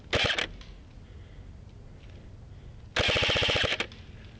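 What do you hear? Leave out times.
Airsoft rifle firing full-auto.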